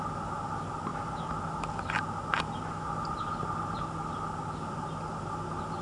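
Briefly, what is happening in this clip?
Backyard ambience.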